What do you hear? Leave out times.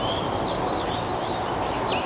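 Songbirds chirping and singing over a steady outdoor background hiss.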